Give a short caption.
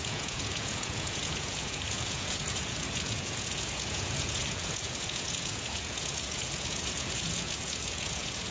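Heavy rain falling steadily on tree foliage, an even, unbroken hiss of drops.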